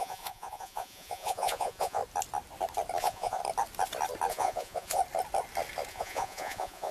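Eastern Japanese common toads croaking at a spawning gathering: a steady run of short, pulsed calls, several a second, with scattered faint clicks.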